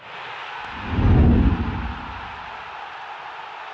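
Channel intro sting: a steady rush of noise with a deep boom that swells about a second in and peaks around a second and a half.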